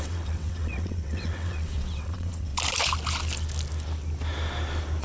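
A short splash at the water's surface about two and a half seconds in: a released redfish kicking away beside the kayak.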